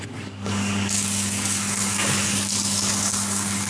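Shower running after its wall mixer is turned on: a steady hiss of water that starts about a second in.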